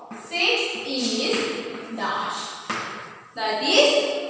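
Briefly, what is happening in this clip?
A woman talking, in phrases with short pauses between them.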